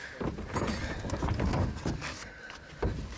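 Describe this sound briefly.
Irregular knocks, thumps and scraping of a heavy sawn log round being tipped and shifted on a pickup truck's metal bed.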